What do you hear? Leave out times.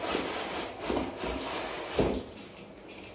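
Cardboard shipping carton handled on a plastic table.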